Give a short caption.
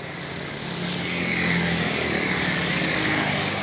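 Road traffic passing: trucks, a car and motorbikes, engines running with tyre noise.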